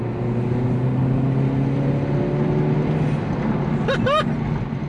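Honda Civic hatchback's 1.5-litre turbocharged four-cylinder pulling in third gear with a PRL short ram intake, its pitch slowly rising, heard from inside the car. About three seconds in the throttle is lifted and the engine note drops away with a faint whoosh, the intake 'sneeze'.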